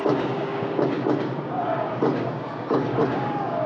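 Football stadium ambience during a free kick: crowd noise with scattered sharp knocks and a few short shouts.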